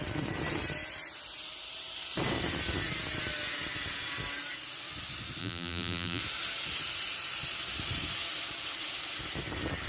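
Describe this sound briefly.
Angle grinder with an abrasive cut-off disc cutting through steel threaded rod, the motor's whine shifting in pitch as the disc bites into the metal.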